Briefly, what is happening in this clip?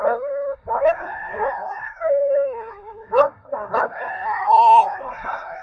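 A team of harnessed sled dogs barking sharply over and over, mixed with long wavering howls and yelps. This is the clamour of dogs hitched to the gangline and eager to run.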